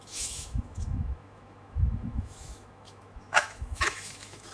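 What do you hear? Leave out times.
Sheets of 600-grit sandpaper handled on a table: paper rustling, soft knocks and a few sharp scrapes as a plastic template is laid on and marked along.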